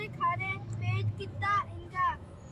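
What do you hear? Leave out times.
A string of short, high-pitched vocal calls, each gliding up or down in pitch, over a low steady hum.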